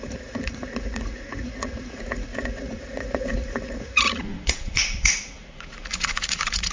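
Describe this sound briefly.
Typing on a Keychron K3 low-profile keyboard fitted with Keychron Optical Blue clicky switches: fast, sharp key clicks in runs with short pauses.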